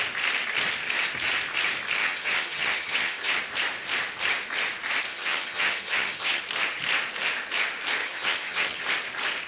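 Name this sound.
audience applause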